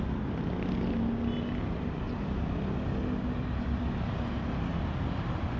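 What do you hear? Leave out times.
Road traffic: motor vehicle engines running close by as a steady low rumble.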